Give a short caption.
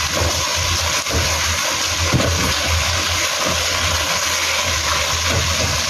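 Marinated pork rib pieces sizzling in a hot wok in a little oil and their own released juices, with a silicone spatula now and then scraping and turning them, over a steady low hum.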